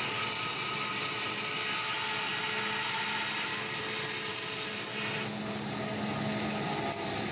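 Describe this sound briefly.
Vertical bandsaw running and cutting through aluminum square stock: a steady sawing noise over the even hum of the machine.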